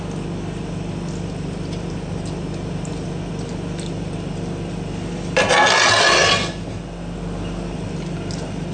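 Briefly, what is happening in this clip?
Kitchenware clinking.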